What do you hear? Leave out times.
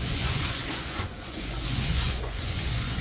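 Paint roller on an extension pole rolling wet paint across a ceiling: a sticky, rubbing swish that swells and fades with each back-and-forth stroke.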